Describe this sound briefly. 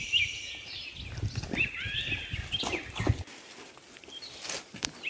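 Wild birds chirping and calling in forest.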